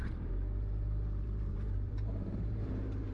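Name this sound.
boat engine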